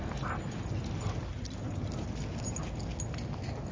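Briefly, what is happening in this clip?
Dogs romping and play-wrestling.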